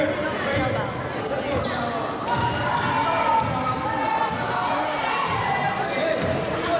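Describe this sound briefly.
A basketball being dribbled on a hardwood gym floor during play, repeated bounces echoing in the large hall, with spectators talking throughout.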